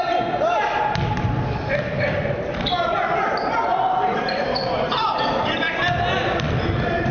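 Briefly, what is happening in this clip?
Voices of players and spectators calling out during a basketball game in a large gym, overlapping throughout, with a basketball bouncing on the hardwood floor now and then.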